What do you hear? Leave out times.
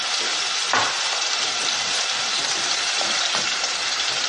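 Tomato sauce with garlic and herbs sizzling steadily in a pot while it is stirred with a wooden spoon.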